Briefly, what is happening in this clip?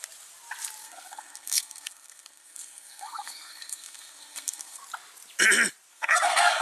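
Domestic turkeys calling with short scattered yelps and clucks.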